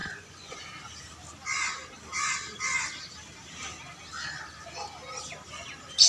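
Birds calling in short, harsh notes: a few about one and a half to three seconds in, fainter ones between, and a louder call near the end.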